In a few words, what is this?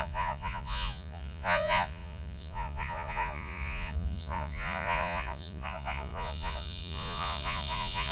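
goose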